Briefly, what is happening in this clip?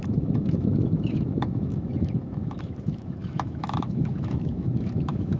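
Wind rumbling on the microphone over water washing against an outrigger boat at sea, with scattered light clicks and knocks from the boat and line.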